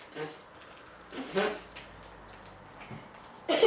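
A girl's short wordless vocal sounds, a hum and then a giggle, with pauses between. The loudest comes just before the end.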